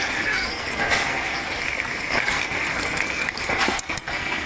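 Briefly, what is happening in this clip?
Busy outdoor street-stall ambience: background chatter of a crowd with scattered clicks and knocks over a steady noise bed.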